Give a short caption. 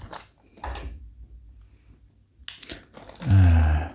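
Plastic postal mailer bag crinkling and rustling as hands pull and pick at it, trying to tear it open.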